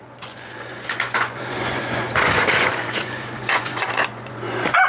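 Knocks and rattles from the wooden-framed wire gate of a chicken run being pulled shut and latched, loudest about two and a half seconds in. Near the end a rooster starts to crow.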